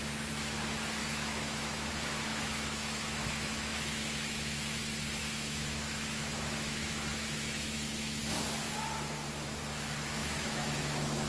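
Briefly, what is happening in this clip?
Tank-container washing equipment running: a steady machine hum with a constant hiss over it.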